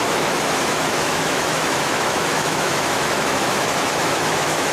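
Steady, loud rushing noise with a faint low hum beneath it, unchanging throughout.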